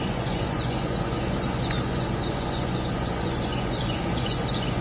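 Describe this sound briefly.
Outdoor ambience: birds singing in many short, high, warbling chirps over a steady low hum.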